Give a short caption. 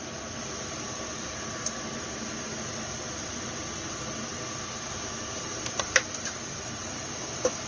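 Cooking oil glugging out of a plastic jug into a frying pan.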